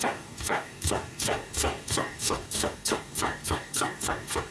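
Kitchen knife slicing a carrot into thin strips on a plastic cutting board: a steady run of sharp knocks on the board, about three a second, quickening slightly toward the end.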